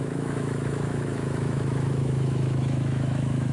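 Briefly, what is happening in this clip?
Scania R580 tractor unit's diesel engine running as the truck slowly approaches, growing steadily louder.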